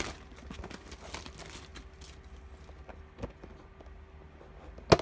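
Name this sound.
plastic wrapping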